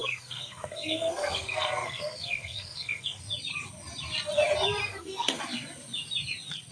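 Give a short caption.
Birds chirping in a rapid run of short, high, falling chirps, with some lower calls beneath.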